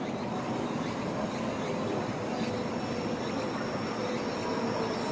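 Steady distant vehicle rumble, with a faint high whine from about halfway through.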